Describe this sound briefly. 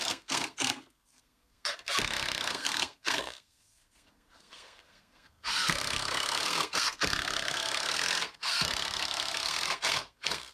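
Cordless drill pre-drilling and driving screws into chipboard panels.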